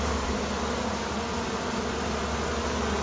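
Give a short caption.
Honeybee swarm buzzing in a steady, continuous hum as the bees crowd over and walk into a cardboard box.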